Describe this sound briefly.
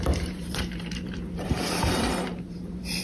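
Gray squirrel chewing on a plastic drinking straw: scattered small crunches and sharp clicks at irregular intervals, over a steady low hum.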